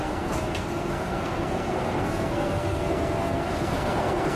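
Keikyu New 1000 series train with Toyo IGBT-VVVF traction equipment running, heard from inside a passenger car: a steady rumble of wheels on rail. A faint steady tone sits over it from about one to three seconds in.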